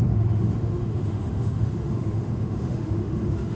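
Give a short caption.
Cabin noise of an Airbus A220 on its landing roll, its Pratt & Whitney PW1500G geared turbofans under reverse thrust.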